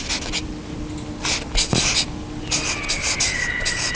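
Marker pen writing on flip-chart paper: faint short scratching strokes in a few bursts, one word being written.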